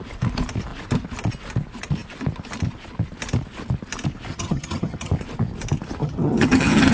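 Boots running on lake ice, footfalls at about three a second. About six and a half seconds in, a louder rushing hiss takes over briefly.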